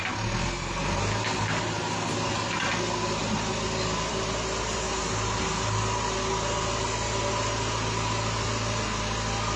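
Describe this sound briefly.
JCB backhoe loader's diesel engine running at work, a steady low hum that swells and eases as the machine takes load.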